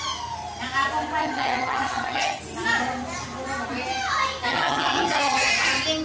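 Overlapping chatter of several people, adults and children, with high children's voices gliding up and down.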